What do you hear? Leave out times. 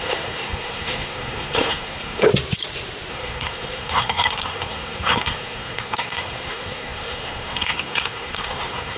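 Irregular sharp metal clicks and clinks from large slip-joint pliers gripping and levering a bolt threaded into an anchor in a brake caliper piston, working to pull the piston out. The clicks come singly and in small clusters.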